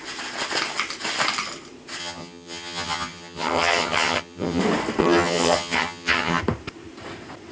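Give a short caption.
Kitchen prep sounds.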